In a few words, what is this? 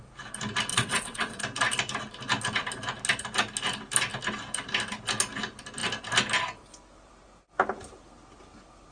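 clamp lever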